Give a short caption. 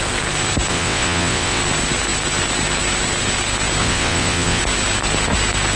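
Steady hiss and low hum of an old film soundtrack, with a thin high whine over it. It is broken by a few sharp clicks and pops.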